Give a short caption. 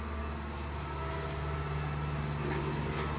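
Road roller's engine running steadily with a constant low hum.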